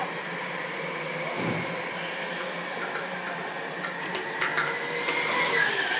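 Steady background noise of an indoor go-kart track, with a go-kart's high motor whine growing louder near the end as a kart passes close by.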